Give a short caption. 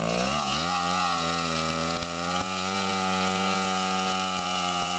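Large Stihl chainsaw cutting into a thick log at high throttle, its engine note sagging under load and picking back up several times.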